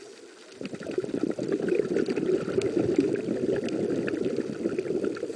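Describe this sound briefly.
A scuba diver breathing through a regulator underwater. There are three breath cycles: each begins with a short hissing inhale.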